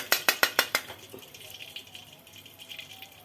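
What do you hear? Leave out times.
A metal spatula scraping and knocking against a steel wok as a fried omelette is lifted out onto a slotted skimmer, with light frying hiss underneath.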